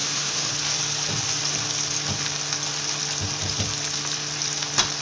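Chicken pieces and onions sizzling steadily in a frying pan over medium heat, with a steady low hum underneath. A wooden spatula pushes the food with a few soft knocks, and there is one sharp tap about four and a half seconds in.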